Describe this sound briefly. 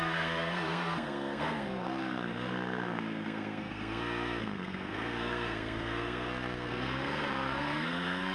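Kawasaki KX250F four-stroke single-cylinder motocross engine under way, its revs rising and falling again and again as the rider throttles on and off and shifts through the gears.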